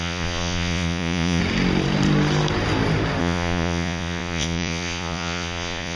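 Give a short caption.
Night-time street noise with wind on the microphone and indistinct voices.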